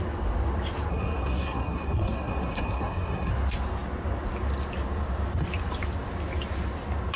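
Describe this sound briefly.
Soft wet squishing and small clicks of a silicone basting brush spreading thick spice-paste marinade over raw chicken legs in a plastic bowl.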